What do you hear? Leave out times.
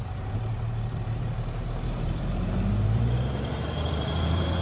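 Heavy construction vehicle's diesel engine running.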